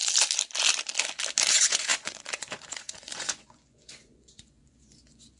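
Magic: The Gathering booster pack's foil wrapper crinkling and tearing as it is pulled open by hand. The crinkling stops about three and a half seconds in, leaving a few faint clicks.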